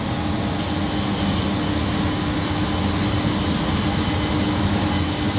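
Hammer N3800 bandsaw running with its 2 hp motor and ripping a thin veneer from a European beech board, with a steady hum under the hiss of the blade in the wood. The cutting hiss grows louder about half a second in and carries on steadily.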